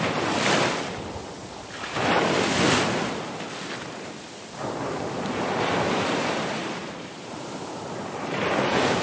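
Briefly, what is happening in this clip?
Ocean surf.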